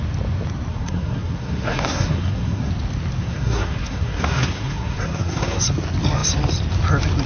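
A steady low rumble with scattered clicks and brief crackles as sea urchins and mussel shells are handled and set down on beach pebbles.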